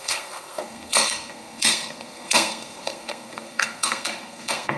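Side cutters snipping excess plastic off a plastic-welded repair: sharp clicks about one every 0.7 s, the loudest a little past one and two seconds in. Near the end come quicker, lighter clicks as a utility knife blade shaves the plastic seam.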